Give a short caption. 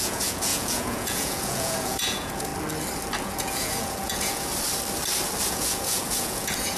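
Two steel spatulas chopping, scraping and turning fried rice on a hot teppanyaki griddle, with frequent sharp clicks of metal striking the plate over a steady sizzle.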